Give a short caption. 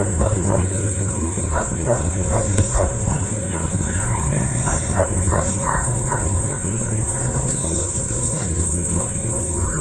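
Evening outdoor ambience.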